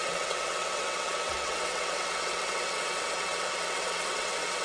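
Handheld hair dryer running steadily on its cold, no-heat setting at medium power (2 of 3), blowing into a plastic bottle: an even rush of air with a steady motor whine and hum.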